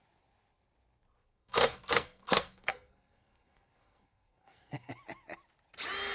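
Three sharp knocks, then a few short faint bursts, then a cordless drill running steadily for the last two seconds, driving a screw through drywall into a wood stud.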